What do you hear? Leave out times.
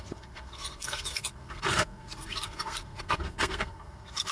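Metal spoon scraping and clinking against a glass bowl as dry powdered feed is scraped out into a plastic container: irregular scrapes and light clinks.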